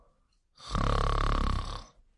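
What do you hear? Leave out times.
A person snoring.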